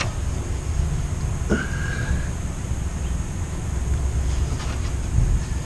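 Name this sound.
bolt and spanner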